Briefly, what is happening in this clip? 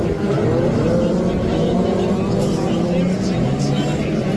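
Several BriSCA F2 stock car engines running together, their pitch rising and falling as the cars rev up and ease off.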